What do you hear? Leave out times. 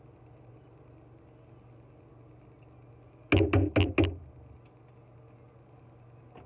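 Dishes and utensils clattering as they are washed and set into a drying rack beside a small sink.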